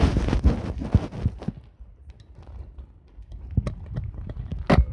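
Handling noise from a hand-held Olympus Pen EE-3 film camera: rustling and rubbing for the first second and a half, then scattered small clicks, with one sharp, loud click about five seconds in.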